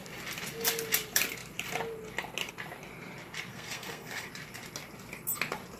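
Dog eating dry kibble from a metal pan: irregular crunching and sharp clicks of kibble against the tin, busiest between about a half and two and a half seconds in, with a few more near the end.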